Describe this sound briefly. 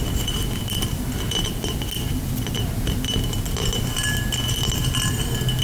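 Tapping on glass bottles: a steady run of irregular light taps and clinks on glass.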